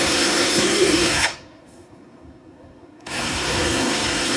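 Cordless drill boring fastener-size holes through a wooden guide jig into a cabinet door, its motor whining steadily. The first hole finishes and the drill stops about one and a half seconds in. After a short pause it spins up again on the second hole.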